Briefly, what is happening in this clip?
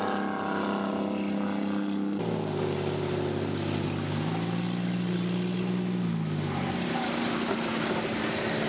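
Jet boat engines running hard, their pitch rising and falling as the throttle is worked through slalom turns.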